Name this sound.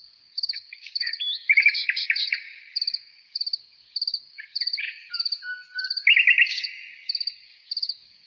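birds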